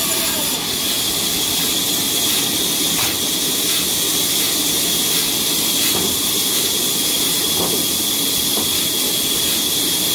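Large sawmill band saw running steadily between cuts: a constant hiss with a thin, high steady whine. A few faint knocks come from timber being handled.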